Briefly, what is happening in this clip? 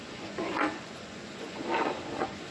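Oars knocking and clunking in the oarlocks and against the hull of a small dinghy as it is rowed: a handful of sharp knocks.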